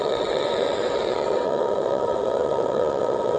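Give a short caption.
G-scale model diesel switcher locomotive and flatcars running steadily along garden railway track.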